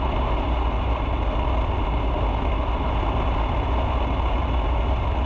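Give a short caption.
Motorcycle engine running steadily, with a heavy low rumble and no pauses or gear changes that stand out.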